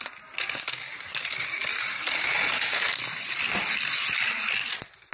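Toy cars rolling down a plastic Fisher-Price spiral track, a dense rattling clatter that builds about half a second in and runs for several seconds, followed by two sharp clicks near the end.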